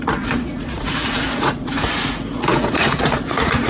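Irregular light clicks and taps, sparse at first and coming thicker in the second half, over a faint steady hum.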